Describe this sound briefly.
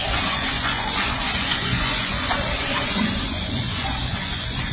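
Soapy water sloshing and splashing in a sink as a young macaque is rubbed and washed by hand, over a steady hiss.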